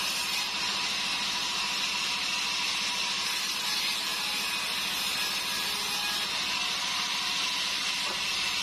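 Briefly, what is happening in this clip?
Sawmill band saw running and ripping through a log slab: a steady machine drone with a constant whine, and a high hiss from the blade in the wood that switches on and off several times as the log is pushed through.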